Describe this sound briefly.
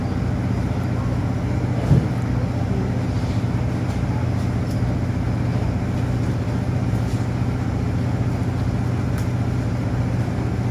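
Steady drone of a passenger riverboat's engine, a constant deep hum with unchanging low tones.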